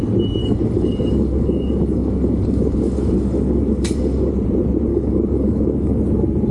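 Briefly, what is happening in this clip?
A vehicle running steadily, with constant low engine and road rumble.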